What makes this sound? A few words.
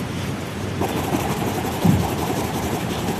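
pencil on paper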